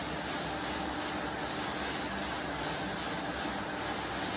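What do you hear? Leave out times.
Steady drone of workshop machinery.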